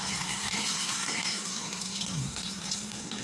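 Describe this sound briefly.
Hot oil sizzling and crackling softly around fried king fish slices in a nonstick frying pan turned down to low heat, with light touches of a slotted spatula as the slices are lifted out.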